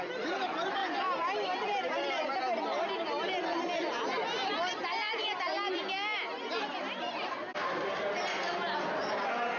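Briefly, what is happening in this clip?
A crowd of many people talking at once, a dense, unbroken chatter of overlapping voices with no single voice standing out.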